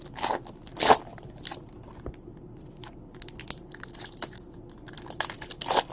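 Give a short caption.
Foil trading-card pack wrappers crinkling and being torn open by hand, in irregular spells of crackling.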